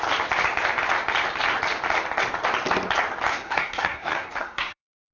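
Small audience applauding, many hands clapping fast and steadily for about five seconds, then cut off suddenly. After a brief silence a low rushing noise starts near the end.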